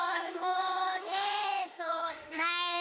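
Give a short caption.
Young children singing together in unison, in three drawn-out phrases with short breaks between them.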